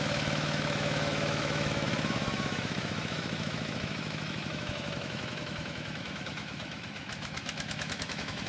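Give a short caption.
Kubota RT120 walking tractor's single-cylinder diesel engine running under load while it hauls a loaded trailer bogged in mud.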